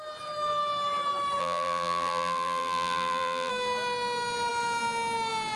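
Fire truck siren sounding one long, loud tone that slowly falls in pitch, sinking further near the end.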